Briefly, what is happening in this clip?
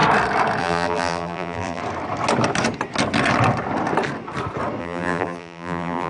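Metal belay trolley being clipped onto a steel safety cable and rolled along it.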